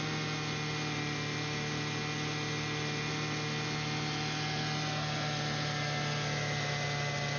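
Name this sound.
brush cutter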